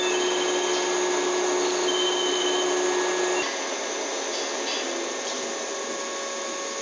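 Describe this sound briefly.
Steady whirring hum of a stationary JNR Class 443 electric inspection car's onboard auxiliary machinery idling, with several steady whining tones over a constant rush. The mix of tones changes abruptly a few times.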